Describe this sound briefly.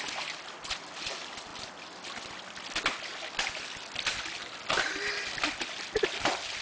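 Poles slapping and churning the water of a shallow stream: repeated irregular splashes over the steady sound of running water.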